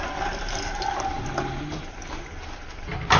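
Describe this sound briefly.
Hot oil sizzling and crackling around raw banana slices frying in a pan, with small clicks of utensils.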